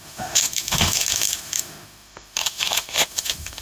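Small plastic zip bag crinkling and rustling as it is handled, in irregular crackles with a short pause about two seconds in.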